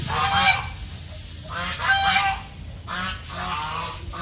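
Four short honking animal calls, the first two loudest, over a steady low hum.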